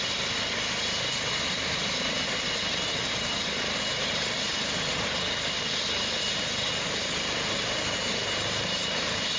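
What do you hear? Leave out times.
Eurocopter EC135 trauma helicopter running on the ground before lift-off: steady turbine and rotor noise with a high, even whine over it.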